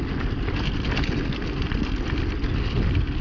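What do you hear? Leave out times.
Mountain bike descending a rough road at speed: wind buffeting the action camera's microphone and tyre rumble, with scattered rattling clicks from the bike over the bumps.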